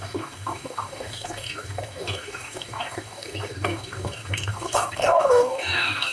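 Shallow stream trickling and dripping over stones, with many small gurgles. About five seconds in there is a louder splash and gurgle as a hand dips into the water.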